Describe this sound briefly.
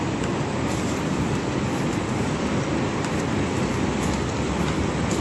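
Steady low rumble of city background noise, even throughout with no distinct events.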